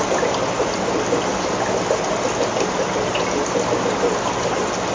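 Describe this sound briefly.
Aquarium filter running: steady trickling, bubbling water with a low hum underneath.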